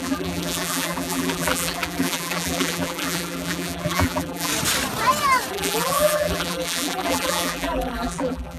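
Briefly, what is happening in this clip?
Overlapping voices of several people in the background, some high and gliding like children calling, without clear words.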